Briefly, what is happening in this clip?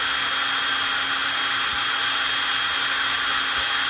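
Ryobi cordless drill running steadily with a stick pin chucked as its bit, boring a small pin hole into a wooden dollhouse microwave piece.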